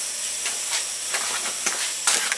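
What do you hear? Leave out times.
Home-made 2x72 belt grinder, driven by a salvaged 4 hp air-compressor motor, running loud with a steady hiss and a high whine from the belt.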